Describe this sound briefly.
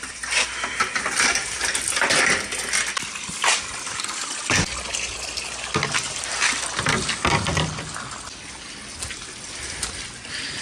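Marbles and balls running down a wooden marble run as a string of separate rolling rushes and sharp clacks.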